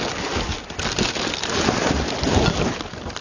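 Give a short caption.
Plastic film wrapping crinkling and rustling as a packed machine is handled in its cardboard box and lifted out, with a few knocks along the way.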